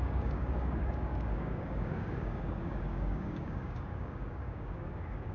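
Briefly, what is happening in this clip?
Outdoor street ambience.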